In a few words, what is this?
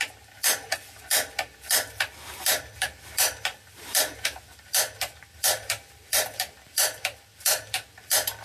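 piezo igniter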